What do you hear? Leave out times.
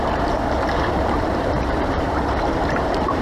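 Fast-flowing river water rushing steadily.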